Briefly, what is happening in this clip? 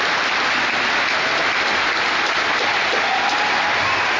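A large audience applauding: dense, steady clapping that keeps going without a break.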